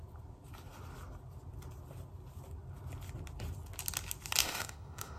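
A small pouch being handled and opened by hand to take out the item inside: faint rustling, with a quick cluster of louder rustles about four to five seconds in.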